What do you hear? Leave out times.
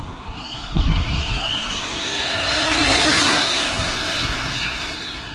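Battery-electric RC car making a high-speed pass.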